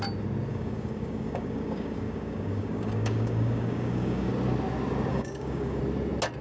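Steel spanner clinking and knocking on the truck's metal parts during work on the air dryer valve, a few sharp knocks with the sharpest about six and a half seconds in, over the steady low hum of an idling engine.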